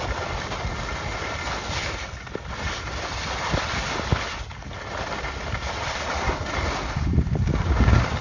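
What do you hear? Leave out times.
Skis hissing and scraping over packed snow on a downhill run.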